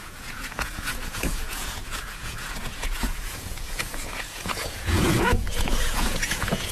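A red G-Force racing harness shoulder strap being handled and threaded around the harness bar and through its buckle. Nylon webbing rustles and the buckle hardware clicks faintly, with a louder rasp of strap sliding through about five seconds in.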